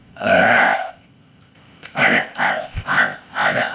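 A person's single loud burp, about half a second long, starting about half a second in. From about two seconds in it is followed by a run of four or five shorter vocal sounds.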